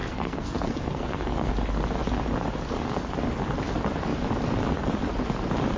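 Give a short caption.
Heavy rain falling steadily onto a wet paved alley, an even hiss of drops with occasional sharper drop hits.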